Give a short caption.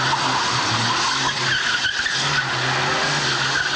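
Car engine revving and dropping repeatedly as the car is driven hard through a gymkhana course, with tyres skidding.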